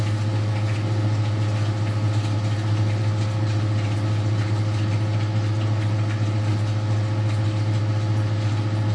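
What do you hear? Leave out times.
Small electric descaling pump running with a steady low hum, circulating vinegar through a tankless water heater to flush out scale.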